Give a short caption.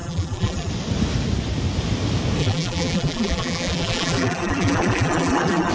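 Motorcycle riding: the engine running under loud wind and road rumble with some clatter.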